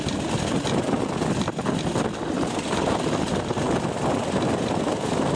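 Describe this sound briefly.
Baja mini bike's small engine running at a steady speed as the bike is ridden.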